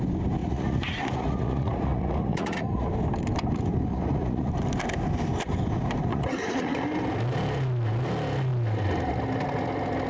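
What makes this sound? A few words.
motorcycle engine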